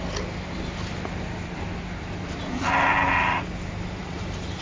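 A single bleat from a penned milking animal, one call of under a second about three seconds in, over a steady low hum.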